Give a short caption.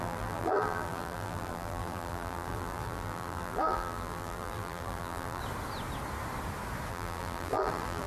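A dog barking, about nine short single barks at irregular intervals.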